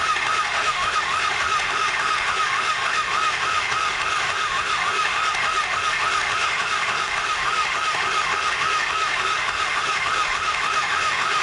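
Small battery-powered portable sewing machine running steadily, stitching through paper: a buzzing motor whine that wavers in a regular rhythm, about four times a second, with the needle strokes.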